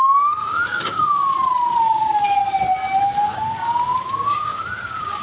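Ambulance siren wailing, its pitch slowly rising and falling about once every four seconds.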